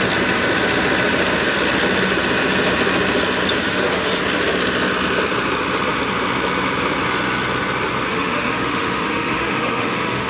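KS combine harvester mounted on a Mahindra Arjun 605 DI tractor running while it harvests paddy: the diesel engine and the harvester's cutting and threshing machinery make a loud, steady machine noise.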